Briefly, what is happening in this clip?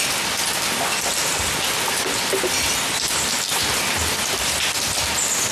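Steady rain falling, with many separate drop hits heard close by.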